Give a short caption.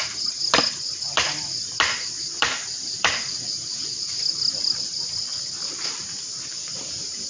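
Crickets chirping in a steady chorus.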